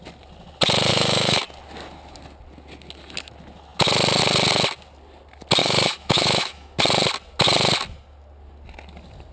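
Airsoft rifle firing on full auto in six short bursts: two longer bursts about a second and three and a half seconds in, then four quick short bursts close together near the end.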